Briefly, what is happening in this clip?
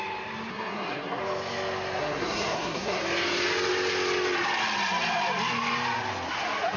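Drift cars' engines revving hard, their pitch rising and falling again and again, with tyres squealing and skidding as the cars slide sideways.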